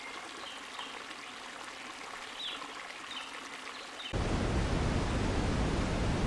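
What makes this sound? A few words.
waterfall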